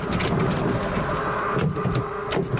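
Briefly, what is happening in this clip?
Mercury outboard motors running with a steady hum under the rush of wind and water at the boat's stern, broken by several sharp knocks.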